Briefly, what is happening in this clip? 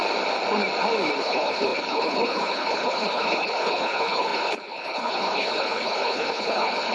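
Shortwave AM broadcast on 6160 kHz played through a Sony ICF-2001D receiver's speaker: weak, hard-to-follow speech buried in steady hiss and static, with a couple of brief dips in strength.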